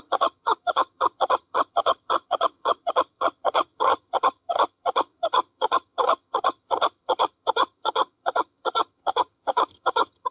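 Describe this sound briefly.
Chukar partridge calling a long, unbroken series of rapid, evenly spaced chuk notes.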